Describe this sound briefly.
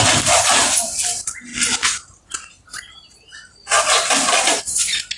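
Handsaw cutting through a branch of a kamini (orange jasmine) tree, in two spells of rasping strokes.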